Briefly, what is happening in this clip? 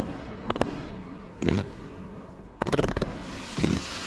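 Pyroworx Ku De Gras 262-shot 25 mm compound cake firing in a rapid barrage.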